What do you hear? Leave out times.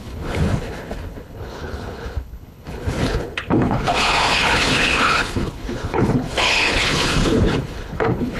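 No. 7 jointer hand plane taking repeated strokes along a white oak board, each pass a rasping hiss of the blade shaving the wood.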